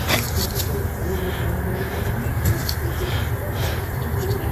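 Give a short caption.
A few faint mouse clicks.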